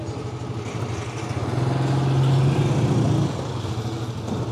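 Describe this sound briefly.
Small Kawasaki motorcycle engine running steadily while riding at low speed, heard from the rider's seat.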